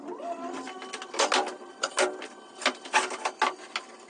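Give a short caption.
Irregular sharp wooden knocks and clatters of pine boards and plywood being handled and set down on the saw table.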